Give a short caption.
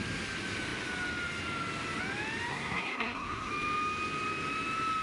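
Fire engine sirens.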